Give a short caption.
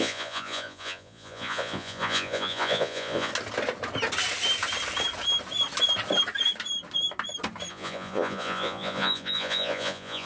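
Chickens and young chicks peeping and clucking as they feed.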